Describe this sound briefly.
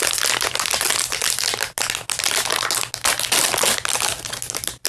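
Shiny foil toy packaging crinkling and tearing as it is pulled open by hand.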